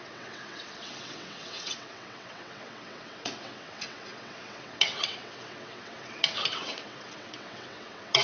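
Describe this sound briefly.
A metal spoon knocking and scraping against the side of a large metal cooking pot, about seven sharp clinks, while rice is stirred into the curry and water in the pot.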